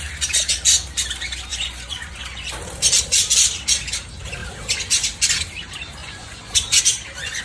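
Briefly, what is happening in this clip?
Budgies and Japanese quails in a sand pen: repeated short bursts of wing flapping and rustling.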